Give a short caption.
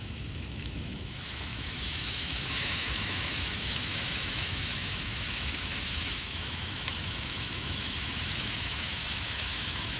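Sliced pork belly sizzling on a hot griddle pan, with garlic, onion and kimchi frying alongside.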